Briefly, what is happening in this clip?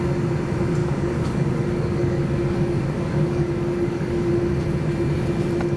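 Boeing 787-9 cabin noise during taxi: the jet engines running at idle give a steady rumble with a constant hum, and a few faint ticks come through now and then.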